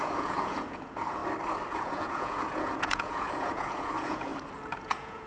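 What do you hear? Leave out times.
A pencil being turned in a small plastic manual pencil sharpener.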